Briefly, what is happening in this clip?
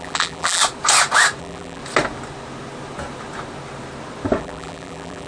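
Keyless chuck of a DeWalt cordless drill being twisted by hand to change the bit.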